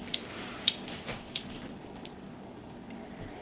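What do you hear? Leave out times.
Muriatic acid and hydrogen peroxide reacting on scrap circuit boards in a glass bowl: a faint steady fizz with a few sharp crackles as droplets spit up from the boards.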